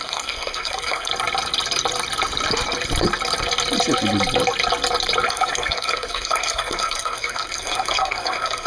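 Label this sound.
water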